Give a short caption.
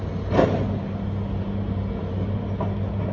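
Demolition heard from across a lot: an excavator's diesel engine runs with a steady drone.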